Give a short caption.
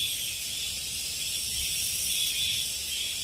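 Steady high-pitched chorus of summer insects in a forest, an unbroken shrill hiss that swells and ebbs slightly.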